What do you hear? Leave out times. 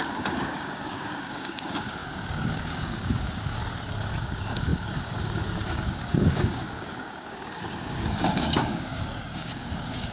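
Kubota M6040SU tractor's diesel engine running steadily while it tows a trailer across a field.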